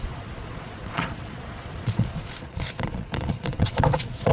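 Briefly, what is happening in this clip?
Hand food preparation.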